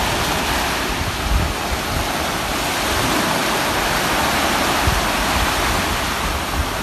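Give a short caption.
Small sea waves breaking and washing up the shore in a steady surf rush, with wind buffeting the microphone in low, irregular thumps.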